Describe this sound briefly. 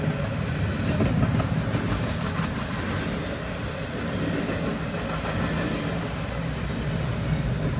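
Double-stack intermodal freight train's container-laden well cars rolling past at steady speed: a continuous low rumble with wheels clicking over the rail.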